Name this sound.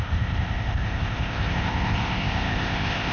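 motorcycle engine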